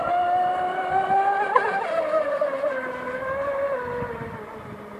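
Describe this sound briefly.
Brushless electric motor of a Robbe Unlimited RC speedboat (Turnigy SK3 1900kv) whining at high speed.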